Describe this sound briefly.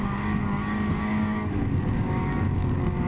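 Race car engine heard from inside the cabin, running hard through an ice-track heat race.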